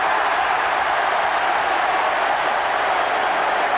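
Football stadium crowd noise, a steady din from thousands of spectators as they react to a shot that has just hit the post.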